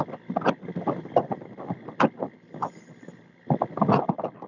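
Water splashing and slapping against the hull of a fishing boat under way through choppy sea, in irregular surges with a few sharp slaps.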